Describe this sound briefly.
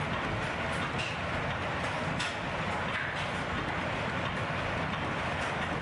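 Antique stationary flywheel gas engines running together.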